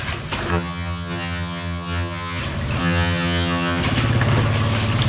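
Water sloshing and splashing in a plastic bucket as a cat is washed in it, over a steady low hum that grows louder about two-thirds of the way through.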